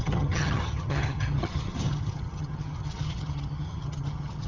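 Hands rummaging through a bag of odds and ends: plastic DVD cases clacking and a plastic bag rustling. A few sharp clicks come in the first two seconds, then quieter handling.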